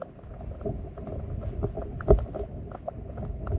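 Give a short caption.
Flowing stream heard underwater.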